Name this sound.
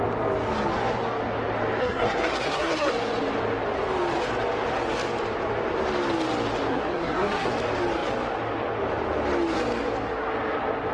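race car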